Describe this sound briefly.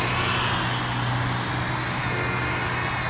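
Walkera F210 racing quadcopter's motors and propellers whining, the pitch rising and falling in arcs as it swoops and passes overhead.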